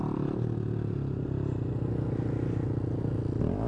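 Honda Grom 125 cc single-cylinder motorcycle engine running steadily while riding along the road.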